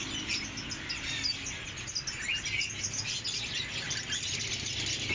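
Many caged songbirds chirping and twittering at once, a dense chorus of short high calls, over a low steady hum.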